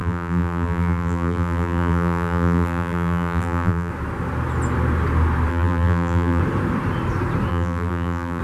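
Outdoor ambience: a steady low rumble, with faint, brief high-pitched bird chirps every second or two and a couple of sharp clicks.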